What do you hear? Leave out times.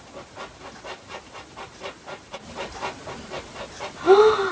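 Scratch card being scratched.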